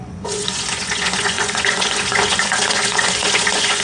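Fresh coconut slices going into hot oil with green cardamom in a non-stick kadai: the oil bursts into a loud sizzle about half a second in and keeps crackling and spitting steadily.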